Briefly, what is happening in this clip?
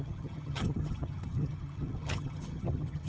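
Water spurting and splashing up through a pool skimmer lid as a French bulldog snaps and laps at it, with several sharp splashes over a low steady rumble.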